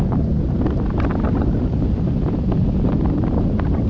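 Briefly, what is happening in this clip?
Strong wind buffeting the microphone of a camera hung from a kite line, a steady heavy rumble, with frequent small ticks and rattles scattered through it.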